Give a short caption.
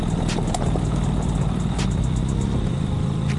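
Triumph Speed Twin's parallel-twin engine running steadily as the motorcycle rides over a stony, bumpy dirt track, with frequent knocks and clatter from the rough surface.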